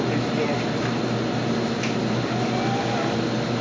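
Varian linear accelerator gantry rotating under pendant control, a steady mechanical whir with a low hum.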